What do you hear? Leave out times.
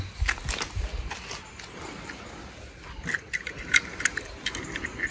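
Small metallic clicks and taps of die-cast toy cars being handled and picked up off a felt mat.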